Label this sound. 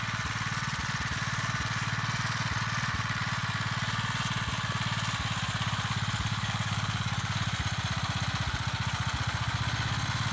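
tractor engine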